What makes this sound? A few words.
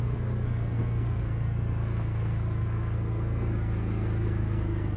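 rifle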